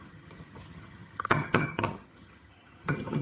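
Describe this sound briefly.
Hands pulling sticky, stringy slime out of the open head of a stopped meat grinder.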